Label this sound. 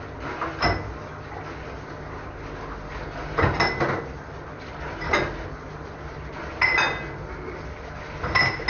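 dishes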